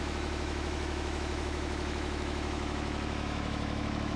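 Ford 4600 tractor's three-cylinder engine idling steadily.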